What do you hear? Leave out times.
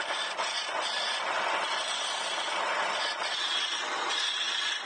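Wood lathe running while a hand-held turning chisel cuts a spinning wooden spindle: a continuous rasping, scraping hiss of the cut over the machine's hum.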